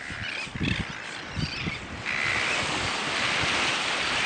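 Sea waves washing, with wind buffeting the microphone and irregular low splashes.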